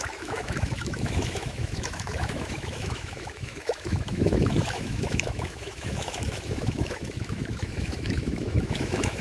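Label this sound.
wind and waves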